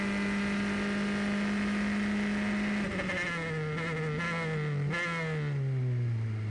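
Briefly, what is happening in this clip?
Onboard sound of a Formula 3 single-seater's engine at racing speed. Its pitch steps down through quick downshifts under braking, climbs as the car accelerates out of the corner, and holds high and steady on the straight with brief dips at each upshift.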